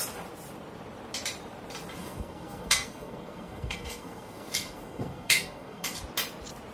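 Spanner clinking against the bolts and metal frame of a sewing-machine stand as the bolts are tightened: sharp metallic clicks at irregular intervals, some in quick pairs.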